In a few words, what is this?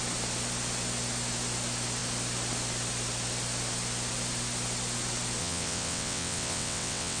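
soundtrack noise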